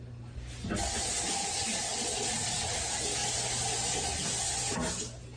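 Kitchen tap running in a steady stream for about four seconds, starting with a click and cut off with a sharp knock.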